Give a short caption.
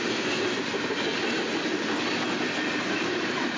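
Union Pacific coal train's steel hopper cars rolling past at speed: a steady rumble of wheels on rail with rapid clickety-clack over the rail joints.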